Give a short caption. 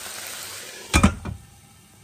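Pancakes sizzling in a frying pan.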